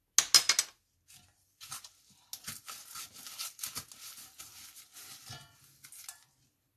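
A few sharp clicks about half a second in, then a plastic-gloved hand rubbing and squishing a seasoning paste around a stainless steel bowl: irregular soft scrapes and crinkles of the glove against the metal.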